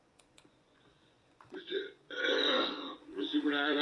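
A man's voice: a short, loud, noisy throat sound about two seconds in, then he starts talking.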